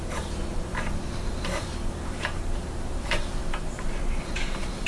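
Irregular light clicks and taps of a wooden throat insert being pressed and worked into the mouth of a wooden smoothing plane, wood knocking on wood as it is test-fitted.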